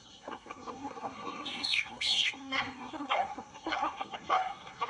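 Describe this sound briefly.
A flock of free-range chickens clucking and calling without pause, many short calls overlapping, with roosters crowing among them.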